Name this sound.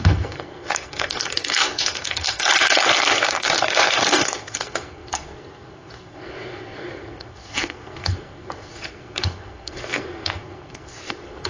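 booster pack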